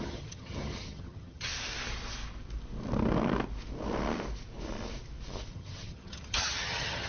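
Cornstarch and baking soda crunching and squeaking as bare hands squeeze and crumble them, in several swells, the loudest about three seconds in, with a brighter hiss of rubbed powder near the end.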